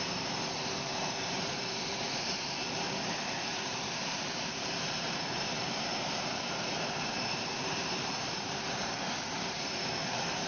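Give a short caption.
Jet aircraft running on the ground, a steady whine of several high tones over an even rushing noise that holds constant throughout.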